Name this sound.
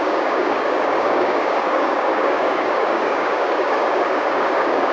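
river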